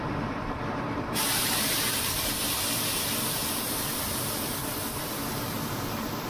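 A steady hiss of liquid rushing under pressure switches on suddenly about a second in, as the crop sprayer is being loaded, over an engine running steadily underneath.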